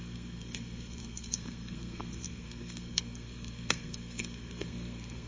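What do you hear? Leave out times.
Chihuahua puppy gnawing a knotted rawhide chew: irregular clicks and crunches of teeth on the hide.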